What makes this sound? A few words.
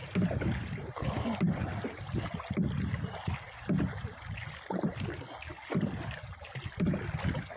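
boat hull water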